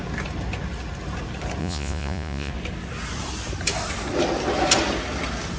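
Thunderstorm at night: a steady low rumble with rain noise, swelling past the middle, with two sharp taps near the end.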